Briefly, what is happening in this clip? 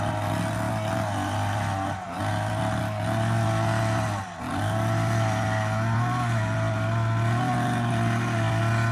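Hedge trimmer motor running steadily, with its pitch wavering slightly under load.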